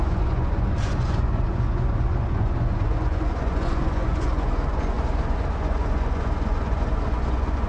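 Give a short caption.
Universal U650 tractor's four-cylinder diesel engine running steadily while pulling a seed drill during sowing.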